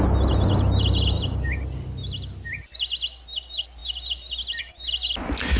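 Jungle-style ambience of birds chirping in short repeated trills over the fading low rumble of drum hits. A brief rush of noise comes near the end.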